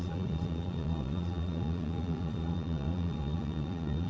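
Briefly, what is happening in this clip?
Steady cabin roar of a Cessna Citation XLS jet in flight: its two rear-mounted Pratt & Whitney Canada PW545B turbofans and the airflow make a low, even rumble with a thin steady whine above it.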